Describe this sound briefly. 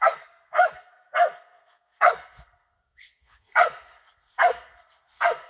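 A squirrel-hunting dog barking steadily.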